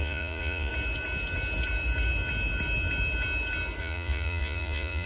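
Empty Union Pacific coal train's cars rolling through a grade crossing: a steady low rumble with clicks from the wheels, and steady high ringing tones over it.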